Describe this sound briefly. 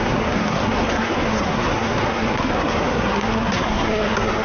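Rain falling steadily, with irregular sharp taps of drops hitting an umbrella overhead, and footsteps on wet pavement.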